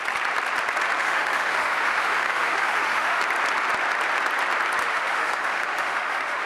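Large audience applauding, the clapping starting at once and fading gradually near the end.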